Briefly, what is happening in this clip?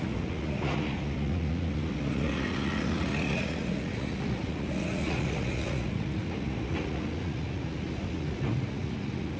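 Street traffic: motor vehicles passing close by over a steady low engine rumble.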